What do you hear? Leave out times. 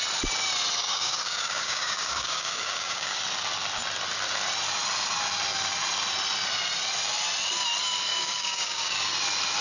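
Handheld electric drill spinning a sponge scrubbing pad over fabric sofa upholstery: a continuous motor whine whose pitch wavers up and down, over a steady scrubbing hiss of the pad on the cloth.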